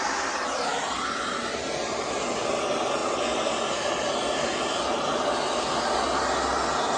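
Handheld gas torch burning with a steady rushing flame, held on asphalt-based sound deadener to heat it so it softens into the seams.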